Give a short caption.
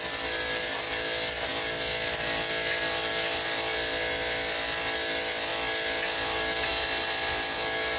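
Corded electric dog grooming clippers running steadily as they clip through a dog's coat.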